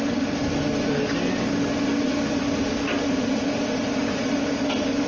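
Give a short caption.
Steady hum of food-truck kitchen equipment such as a ventilation fan or air-conditioning unit, with a few scattered light taps and clicks.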